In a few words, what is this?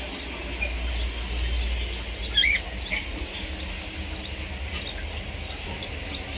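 budgie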